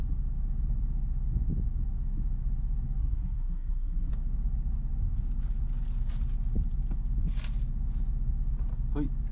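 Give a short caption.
Motor yacht's engine running steadily, a low drone heard inside the wheelhouse, with a few scattered clicks from a tablet clamp being handled.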